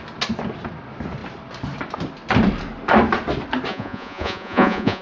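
A house door being opened and bumped, with a few knocks and thumps and footsteps; the loudest knocks come about one and a half to two and a half seconds in and again near the end.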